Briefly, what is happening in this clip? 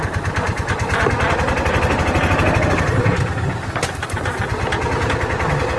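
Club Car gas golf cart engine running with a fast, even putter as the cart drives up and stops.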